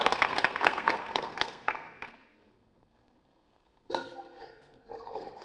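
Clapping that dies away over about three seconds, then a quiet pause with a few faint scattered tones.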